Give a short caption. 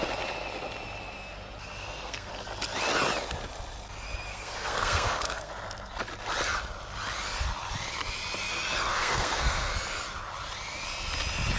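MJX HyperGo brushless RC rally car's electric motor whining, its pitch rising and falling again and again as it accelerates, drifts and passes at speed, over a steady hiss of its tyres on loose dirt and gravel.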